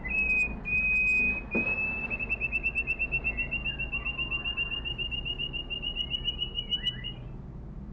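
White-rumped shama (murai batu) whistling: three long, clear notes each held at one pitch, then a fast, even trill of about seven notes a second that rises slightly and stops about seven and a half seconds in.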